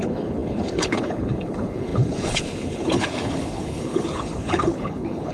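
Steady wash of water and wind aboard a small boat at sea, with a few scattered light clicks and knocks.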